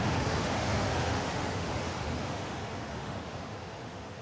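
Rushing sound of ocean surf, fading out steadily.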